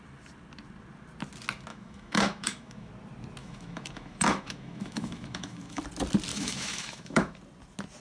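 Brass push-button latches on a leather briefcase's combination locks snapping open: several sharp metallic clicks, the two loudest about two and four seconds in. A second or so of rustling comes between them and a last click near the end.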